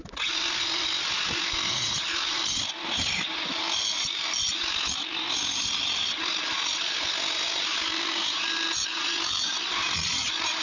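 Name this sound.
power tool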